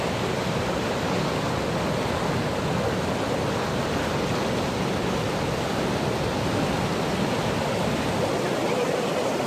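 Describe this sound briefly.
Swat River's fast, silty water pouring over a long low concrete weir and churning into white-water rapids.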